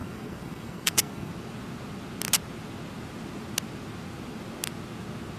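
Steady roar of the Brooks River waterfall, with sharp clicks standing out above it every second or so, some in quick pairs.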